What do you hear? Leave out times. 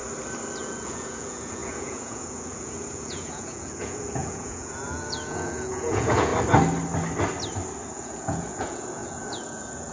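Steady high insect drone of crickets or cicadas in the vegetation.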